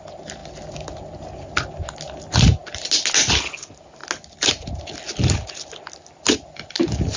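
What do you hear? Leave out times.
Glossy slime being squeezed, stretched and folded by hand, giving a stream of irregular sticky crackles and pops as air pockets in the slime burst.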